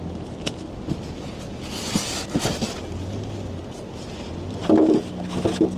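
Light knocks and rustling as winch parts and their plastic packaging are handled out of a cardboard box. A short voice-like sound comes about four and a half seconds in.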